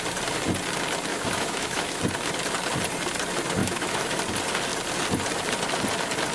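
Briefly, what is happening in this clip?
Steady rain hiss.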